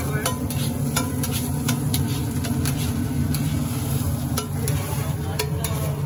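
Metal spatula scraping and clacking against a large flat tawa griddle as pulao rice is stirred and tossed, sharp irregular clacks over a steady low hum.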